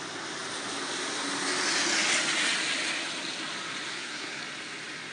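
A vehicle passing by on the street: a rush of noise that swells to a peak about two seconds in and then slowly fades away.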